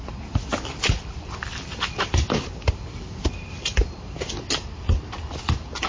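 Football being kicked and bouncing on asphalt: a string of sharp, irregularly spaced thuds, the loudest about two seconds in.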